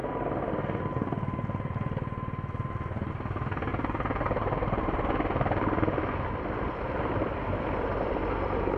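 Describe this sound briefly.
Mil Mi-26 heavy-lift helicopter flying.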